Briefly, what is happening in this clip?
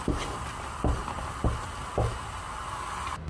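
Wooden spatula knocking and scraping against a stone-coated pot while turning a stiff cauliflower mash, about a dozen irregular knocks.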